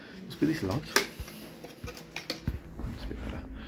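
A man's voice says a single word, then pauses, with a sharp click about a second in and a few faint ticks over low room noise.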